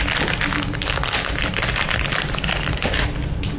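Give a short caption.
Crinkling, rustling handling noise close to the microphone, made of many small ticks.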